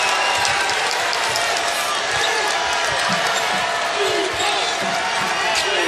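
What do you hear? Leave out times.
A basketball dribbling on a hardwood court amid the steady noise of an arena crowd, with scattered shouts and a few brief high squeaks during live play.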